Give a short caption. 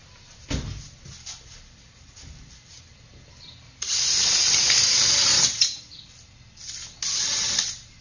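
Power drill run in a series of short bursts, boring a hole down through pink foam insulation board glued to the module.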